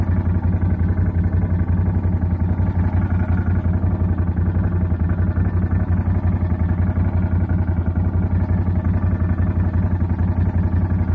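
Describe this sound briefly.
CF Moto 850 quad's engine running at steady revs while the quad is ridden, the note holding almost constant.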